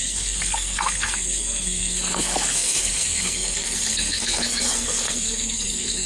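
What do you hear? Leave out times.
Steady high-pitched chorus of night insects.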